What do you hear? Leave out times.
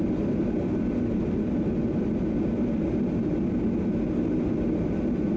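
Steady cabin noise inside a Boeing 737-800 taxiing on the ground, its CFM56-7B jet engines running at an even, unchanging level, heard through the cabin as a deep rumble with a faint whine on top.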